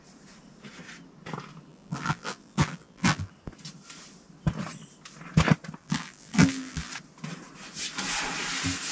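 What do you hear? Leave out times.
Sheet-metal wood-stove pipe sections being handled for cleaning and refitted: irregular clanks and knocks with stretches of scraping.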